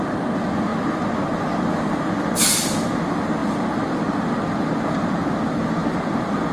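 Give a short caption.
Train at a station platform.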